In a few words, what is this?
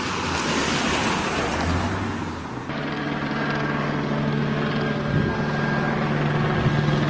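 helicopter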